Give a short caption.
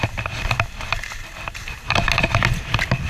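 Skis sliding and scraping over snow on a bumpy run, an uneven hiss that swells and fades, with frequent short knocks as the skis ride over the bumps.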